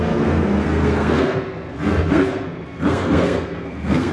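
Monster truck engine running steadily at low revs, then from about two seconds in revved hard in short bursts, about one a second, each rising in pitch.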